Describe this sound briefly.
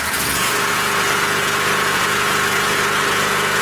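Ferm 2200 portable petrol generator started with an electric starter from a homemade remote.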